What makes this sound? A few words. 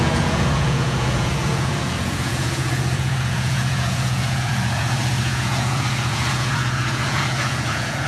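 train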